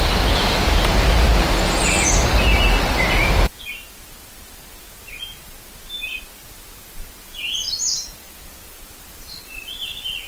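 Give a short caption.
Wild birds chirping in short, scattered calls.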